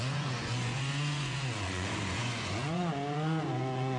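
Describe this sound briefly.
Stihl 088 two-stroke chainsaw engine driving a small longtail boat's propeller at speed.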